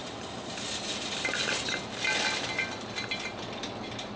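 Lit charcoal briquettes dropping out of a metal chimney starter's opened bottom latch into a terracotta pot, clinking and clattering against each other and the metal, with a cluster of light clinks about midway.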